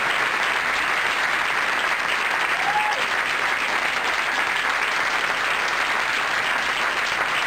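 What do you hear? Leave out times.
Audience applauding, a long steady round of clapping.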